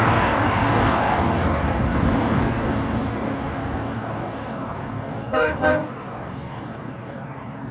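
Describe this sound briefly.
GO Transit bilevel commuter train passing below, its diesel locomotive pushing at the rear.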